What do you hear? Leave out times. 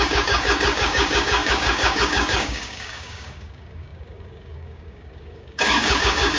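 Starter cranking the rebuilt Yanmar 3TNA72 three-cylinder diesel of a John Deere 755 without it firing, the injector lines cracked open to bleed air from the fuel system.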